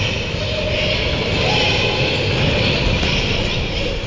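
A large girls' choir sustaining a dense vocal texture without clear pitches, part of a contemporary choral work, over a steady low rumble.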